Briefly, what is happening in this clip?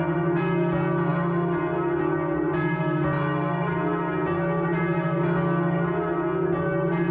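Church bells swinging in full peal, heard close up from just above them in the belfry.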